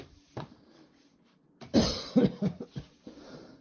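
A man coughing, a loud rough burst of several coughs about halfway through, after faint taps and scrapes of a broom on a tiled floor.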